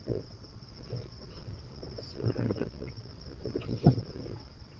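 Crickets chirping in a steady rapid pulse, with blankets and bedding rustling inside a tent as someone pulls a blanket over themselves, the rustles coming in a few bursts.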